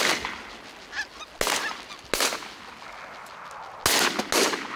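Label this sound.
geese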